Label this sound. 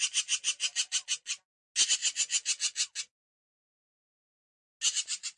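hornbill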